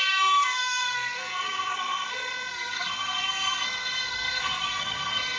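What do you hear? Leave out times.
Ambulance two-tone siren, alternating high and low.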